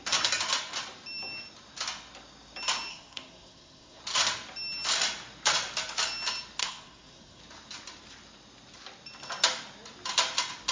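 Front-panel buttons of a Growatt SPF5000ES inverter being pressed in quick clusters, each press a sharp plastic click, several answered by a short high beep as the settings menu is stepped through.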